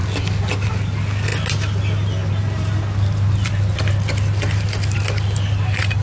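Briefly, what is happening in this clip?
Knife cutting through grilled stuffed beef on a steel tray, with sharp clicks as the blade strikes the metal.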